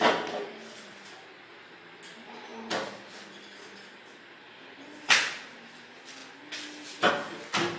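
Sharp knocks and clatters, five in all, a second or more apart, two of them loud: a child clambering on a metal-legged chair on a hard floor and hanging from a bar hung on a chain.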